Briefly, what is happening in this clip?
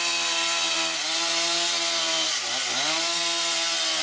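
Husqvarna two-stroke chainsaw ripping lengthwise through a large log under heavy load.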